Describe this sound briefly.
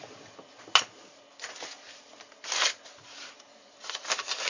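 Clear plastic bag crinkling and rustling as it is handled.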